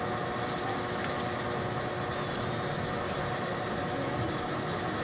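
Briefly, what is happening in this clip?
A steady mechanical drone: a constant hiss with several held tones that does not change.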